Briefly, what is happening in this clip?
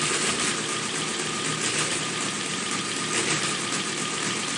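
A Friden ACG electromechanical calculator running continuously after its negative register transfer is engaged: a steady motor sound with a fast, even mechanical clatter. The transfer misbehaves and leaves garbage numbers in the registers.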